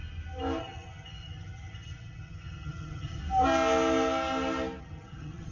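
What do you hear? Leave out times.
BNSF diesel freight locomotive's air horn sounding for a grade crossing.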